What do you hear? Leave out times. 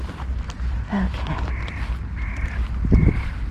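Crows cawing several times.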